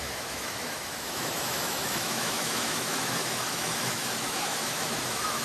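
Hedge Creek Falls, a narrow waterfall, splashing into its rock pool: a steady rush of falling water that grows a little louder about a second in.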